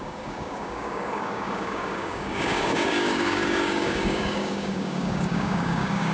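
Boeing 737-800 (BBJ2) jet engines on the takeoff roll: the engine noise builds steadily, jumps sharply about two and a half seconds in as full thrust comes in, then settles into a steady low drone.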